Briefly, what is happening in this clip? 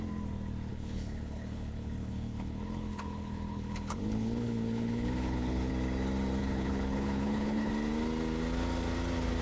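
2022 Can-Am Maverick X3 DS Turbo side-by-side's turbocharged three-cylinder engine running as the machine pulls away.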